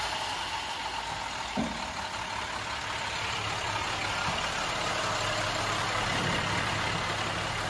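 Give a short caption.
International 7400 dump truck's MaxxForce diesel running.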